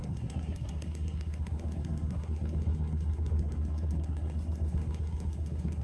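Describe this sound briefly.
Royal Enfield Classic 350's single-cylinder engine idling steadily through an aftermarket Megafone booster exhaust, with a glass-wool-packed silencer and a heat-wrapped header pipe, giving a deep, even thump.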